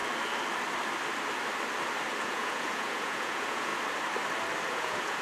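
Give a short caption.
Steady, even rushing background noise, with a few faint short chirps; no stag roar stands out.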